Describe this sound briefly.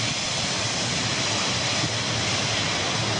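Jet airliner engines running with a steady rushing noise.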